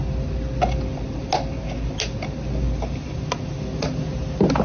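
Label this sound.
clicks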